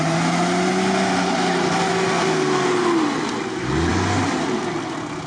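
Off-road 4x4 engine revving hard under load while pulling through deep mud on a tow cable, with a steady rushing noise over it; the revs fall away about three seconds in and rise again briefly a second later.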